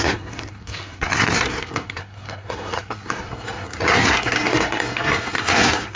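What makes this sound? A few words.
wrapping paper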